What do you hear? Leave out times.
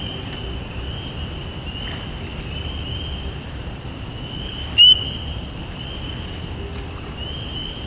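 A chorus of frogs calling from the breeding pool: a steady mass of short, high peeps.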